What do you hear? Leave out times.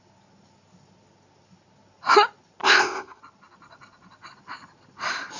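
African grey parrot making short, sneeze-like breathy puffs, about seven of them, spread out singly and in pairs.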